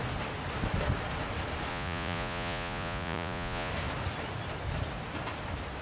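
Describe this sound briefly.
Thunderstorm: steady rain hissing throughout.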